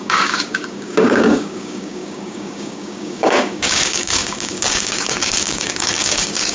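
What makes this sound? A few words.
plastic bag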